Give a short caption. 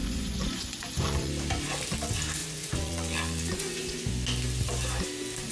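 Potato chunks sizzling in hot oil in a nonstick pan while a wooden spatula scrapes and tosses them, giving scattered clicks and knocks over a steady frying hiss.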